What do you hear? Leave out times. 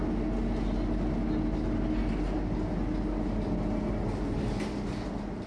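Scania K230UB single-deck bus heard from inside its passenger cabin while driving: a steady engine and drivetrain hum with a pitched whine that shifts in pitch.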